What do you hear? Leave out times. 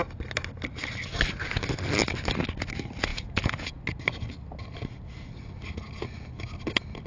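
Handling noise aboard a kayak: scraping and irregular clicks and knocks as the camera and gear are moved and set in place.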